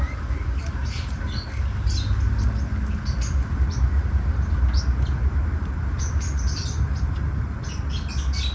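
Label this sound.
lovebird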